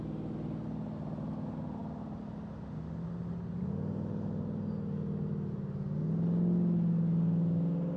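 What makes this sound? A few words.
jet ski engine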